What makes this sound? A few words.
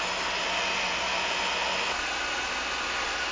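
heat gun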